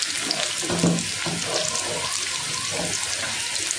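Chopped red onions sizzling in hot oil in a pan, a steady hiss.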